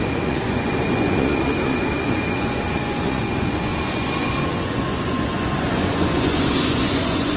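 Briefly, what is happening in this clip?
N700-series Shinkansen train pulling into a station.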